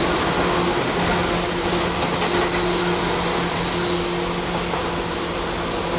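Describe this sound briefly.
Seibu 2000 series electric train running, with the steady rumble and motor whine of the car.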